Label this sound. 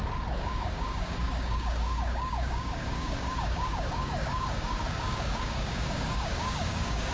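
siren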